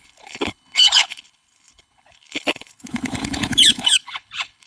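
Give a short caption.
Parrots screeching.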